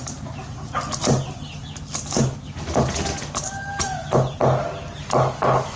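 Steel cleaver chopping garlic cloves on a wooden chopping block: irregular knocks of the blade on the wood, speeding up into a quick run of chops near the end.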